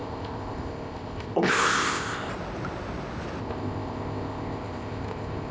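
Short, loud splash about one and a half seconds in as a longnose gar is grabbed by gloved hands in shallow water, over steady wind and water noise.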